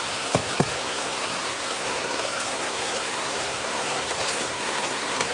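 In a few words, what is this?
rain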